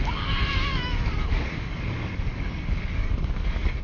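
Wind buffeting the microphone and water rushing past as an inflatable banana boat is towed at speed over the sea. Near the start there is a high, wavering cry lasting about a second.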